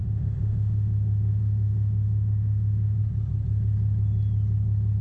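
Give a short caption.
Straight-piped 6.7-litre Cummins inline-six turbo-diesel of a 2017 Ram 2500, heard from inside the cab.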